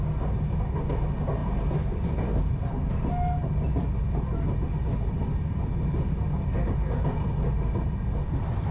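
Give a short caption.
Express passenger train running at speed, heard from inside the coach: a steady rumble of wheels on the track.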